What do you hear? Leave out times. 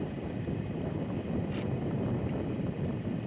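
Wind blowing across the microphone: a continuous rushing noise that swells and eases in gusts.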